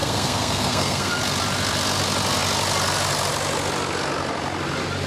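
Vintage tractor engines running steadily as the tractors drive past one after another, a low engine drone with road and tyre noise.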